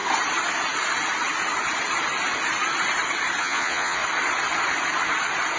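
Multi-storey apartment building collapsing: a loud rushing crash of falling concrete and debris breaks in suddenly and keeps going as a steady, dense noise for several seconds.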